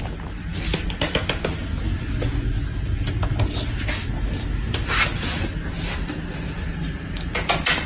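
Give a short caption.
A cat meowing.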